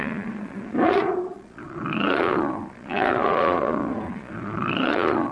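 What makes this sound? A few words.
dog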